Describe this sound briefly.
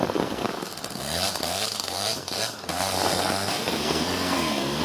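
A dirt bike's engine revving hard, its pitch rising and falling over and over as the loaded bike is pushed up a muddy slope.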